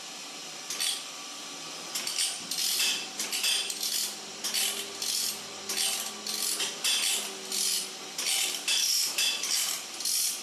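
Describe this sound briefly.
Saw-sharpening grinder working along a band saw blade.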